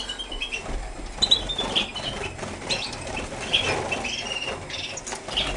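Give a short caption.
European goldfinches twittering in a cage.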